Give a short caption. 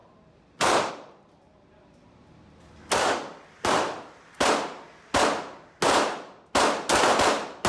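Semi-automatic pistol shots fired in an indoor shooting range, each with a short echo off the range walls. About thirty shots.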